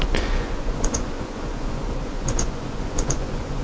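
Computer mouse clicking: short sharp clicks in quick pairs, about four times, over a faint steady hiss.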